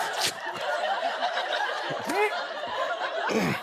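Studio audience laughing, with a couple of short sliding vocal sounds over the laughter.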